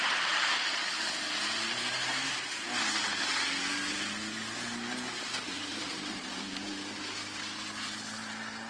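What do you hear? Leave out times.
Peugeot 205 rally car driven hard on a wet loose-surface track, approaching, passing and driving away. Its engine pitch climbs and drops repeatedly through gear changes and lifts.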